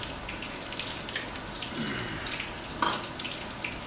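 Halibut pieces frying in a pan, a steady sizzle with small crackles. About three seconds in comes a single sharp clink with a brief ring, the loudest sound, as a wine glass is set down on the stone countertop.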